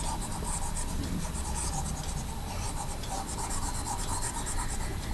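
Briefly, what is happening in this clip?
Stylus rubbing and scratching back and forth on a pen tablet as handwritten working is erased, in rapid scratchy stretches with short pauses.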